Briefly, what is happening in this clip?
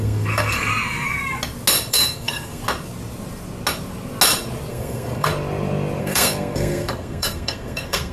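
Hammer striking a metal pipe used as a drift to knock the old upper steering-head bearing race out of a scooter's steering head: about a dozen sharp metallic clanks with a short ringing tail, unevenly spaced.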